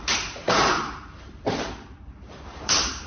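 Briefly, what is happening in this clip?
Taekwondo uniform (dobok) snapping sharply with each punch and kick of a poomsae form: about six crisp cracks, some in quick pairs.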